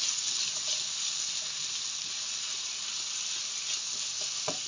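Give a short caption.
Sliced shallots, spring onion, garlic and ginger sizzling in oil in a frying pan, stirred with a silicone spatula, with a few sharp knocks of the spatula on the pan.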